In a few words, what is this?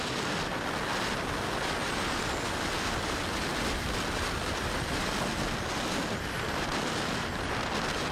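wind noise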